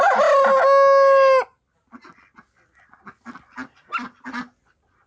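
A rooster crows once: a loud call of about two seconds that rises at the start, then holds steady and cuts off sharply. After it there are only faint, scattered short sounds.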